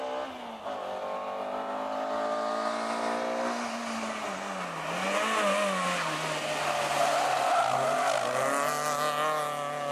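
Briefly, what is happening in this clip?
Renault Clio rally cars cornering hard one after another, their engines revving up and down through gear changes, with some tyre squeal.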